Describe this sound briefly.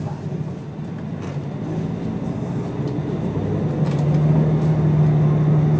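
Scania L113CRL bus's rear-mounted Scania DSC1171 11-litre turbo diesel six running under load.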